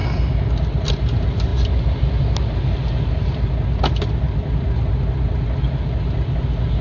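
Steady low rumble of a car's engine and running gear heard from inside the cabin in slow traffic, with a few short clicks.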